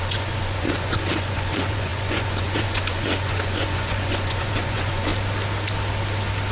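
Close-up eating sounds of crispy fried chicken with sliced onion: scattered small crunches and wet mouth clicks as it is chewed and bitten, thickest in the first half, over a steady low hum.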